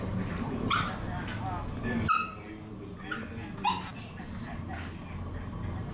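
Small dogs playing and barking, with three sharp, high yips about a half, two, and three and a half seconds in, and a softer one between the last two.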